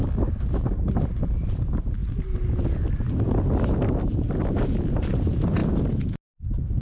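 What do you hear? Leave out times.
Wind buffeting the microphone, a dense low rumble outdoors.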